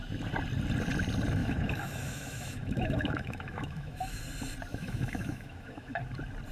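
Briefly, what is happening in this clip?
Scuba diver breathing through a regulator underwater.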